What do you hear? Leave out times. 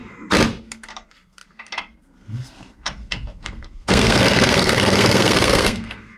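Impact wrench running lug nuts onto a van's front wheel: a few short clicks.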